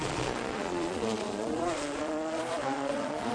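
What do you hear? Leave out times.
Toyota Starlet drag cars: an engine revving hard through a tyre-squealing burnout.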